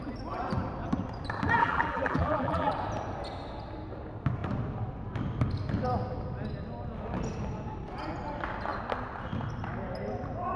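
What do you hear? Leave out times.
A basketball bouncing on a wooden gym floor, mixed with players' shouts and calls.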